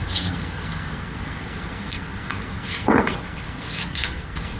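Pages of a paperback book being handled and turned: faint paper rustles, with one sharper flick of a page about three seconds in.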